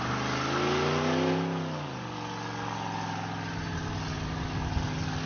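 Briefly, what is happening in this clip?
Pickup truck engine revving hard under load as it drives through the dirt in four-wheel drive.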